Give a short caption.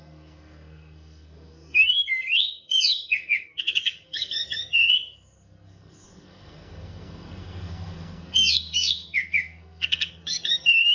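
Orange-headed thrush singing.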